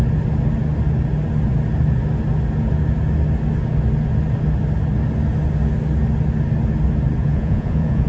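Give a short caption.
Steady low rumble of a V/Line diesel passenger train running along the line, heard from inside the carriage, with a faint steady whine over it.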